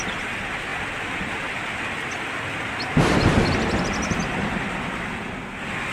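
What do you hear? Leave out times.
Steady rain falling on a tiled roof, with birds chirping in short bursts throughout.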